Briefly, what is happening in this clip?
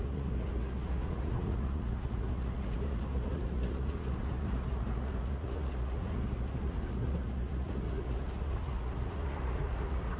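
Steady wind rumble buffeting a bike-mounted action camera's microphone while cycling.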